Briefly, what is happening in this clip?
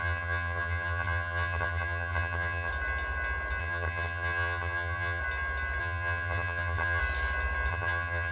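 Grade-crossing warning bell ringing steadily while a slow freight train of autorack cars rolls through the crossing with a low rumble.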